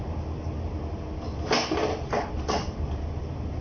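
Hand tools and parts clicking and clacking during electrical panel wiring work. The clicks come as a cluster of three or four sharp ones past the middle, the first the loudest, over a steady low hum.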